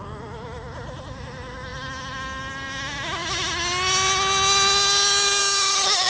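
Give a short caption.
Nitro RC rigger boat's CMB .91 two-stroke glow engine running at speed, a high whine.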